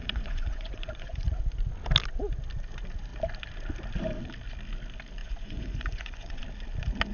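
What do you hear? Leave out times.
Underwater ambience heard by a camera below the surface.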